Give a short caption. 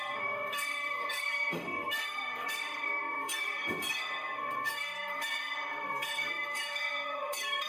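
Temple bell and a hanging brass gong ringing without pause for an aarti.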